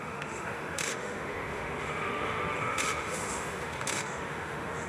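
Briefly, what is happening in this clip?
Boeing 767-300 airliner on low final approach: steady jet engine noise that grows a little louder.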